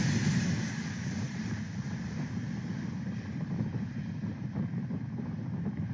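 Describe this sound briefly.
Airbus A380 jet engines at climb power as the airliner departs: a steady low rumble with crackling, mixed with wind noise on the microphone.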